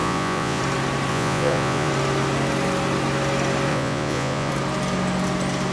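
Steady machinery hum made of several held low tones over an even background noise, with one short knock a little under one and a half seconds in.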